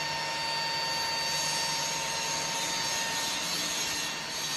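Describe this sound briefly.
Ribbon blender on a test run: its three-phase induction motor and gear reducer turn the mixing ribbons with a steady hum and whine.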